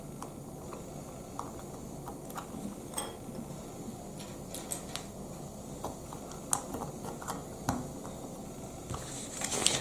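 Small plastic Lego pieces being handled and pressed onto a build: scattered sharp clicks and taps, with a denser run of clicks near the end.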